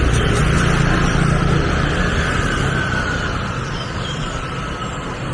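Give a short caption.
Street ambience.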